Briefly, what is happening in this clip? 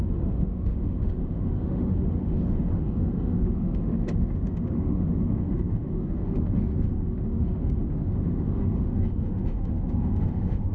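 Steady low rumble of engine and road noise from a vehicle moving through slow, heavy traffic.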